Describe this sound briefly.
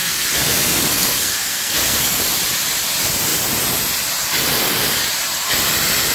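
Steam locomotive starting a train away.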